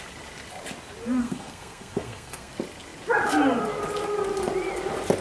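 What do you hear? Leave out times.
A dog whining.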